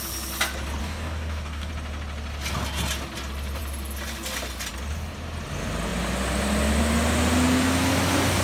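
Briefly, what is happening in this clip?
Automated side-loader garbage truck at work: its diesel engine runs under many knocks and clanks from the arm and carts.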